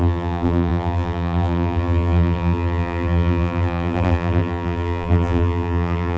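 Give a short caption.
Tokyo Metro 16000 series electric train running.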